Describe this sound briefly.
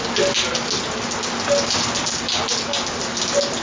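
Rain falling on a pool and patio, a dense steady patter of drops and drips with water splashing.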